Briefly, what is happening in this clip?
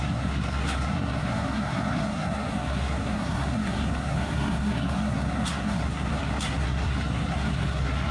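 Tamco All New Pro Z3000 combine harvester running steadily while harvesting rice, its Isuzu 6BG1 six-cylinder diesel and threshing machinery giving a continuous drone that grows a little louder as it comes closer.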